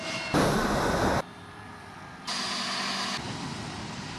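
Jet engine noise from an Airbus A320neo's turbofans, heard in abrupt edited cuts. A loud blast starts about half a second in and stops dead after about a second. A second burst with a steady high whine comes near the middle, and lower engine noise runs under and after it.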